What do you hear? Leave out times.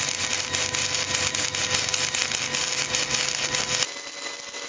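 Stick welding arc from an HTP Inverarc 200 TLP inverter welder burning a 7018 rod in pulse-stick mode.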